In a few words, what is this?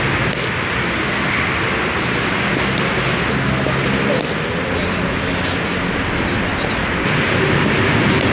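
catcher's mitt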